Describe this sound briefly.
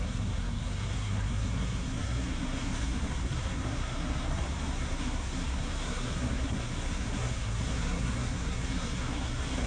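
Engine of an off-road vehicle running steadily with a strong low drone.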